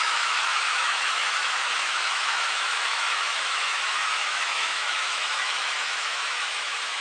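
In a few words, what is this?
noise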